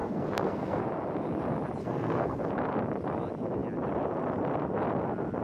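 Wind buffeting the microphone: a loud, steady rushing. A single short click comes about half a second in.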